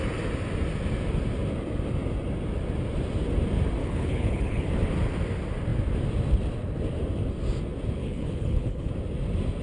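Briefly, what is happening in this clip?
Wind rushing over the microphone of a camera on a moving bicycle, a steady low rumble.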